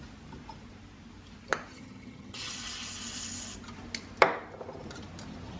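An aerosol spray can hissing in a burst of about a second. Sharp metal clinks come before and after it, the loudest about four seconds in with a brief ring.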